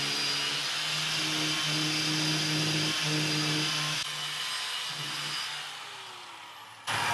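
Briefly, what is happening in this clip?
Milwaukee 4-1/2-inch angle grinder running a wire brush against rusty metal, a loud steady whir of the motor and the wire wheel.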